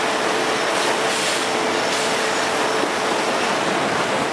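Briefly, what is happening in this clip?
Veneer composer (core veneer jointing machine) running: a steady mechanical clatter over a constant hum, with a few sharp clacks now and then.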